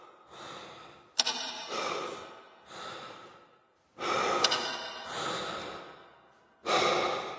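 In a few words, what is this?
breathing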